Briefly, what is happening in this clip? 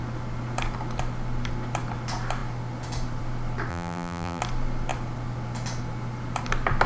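Computer keyboard keys and mouse buttons clicking irregularly, in scattered single clicks and short runs, over a steady low hum.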